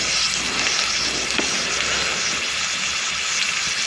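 Hot oil sizzling steadily in a frying pan around whole cloves and green cardamom pods. There is a single sharp pop about one and a half seconds in.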